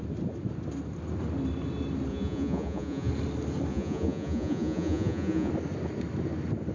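Steady road noise from a moving vehicle, a dense low rumble with wind hiss, and a humming engine tone in the middle.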